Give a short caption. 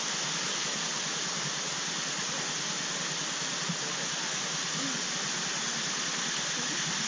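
Steady rush of water from a waterfall cascade falling onto rocks and into a pool.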